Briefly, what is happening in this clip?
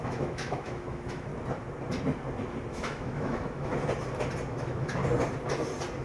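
Ryutetsu 5000-series electric train (car Kumoha 5001, a former Seibu 101-series unit) running along the line: a steady motor and gear hum, with the wheels clicking over rail joints now and then.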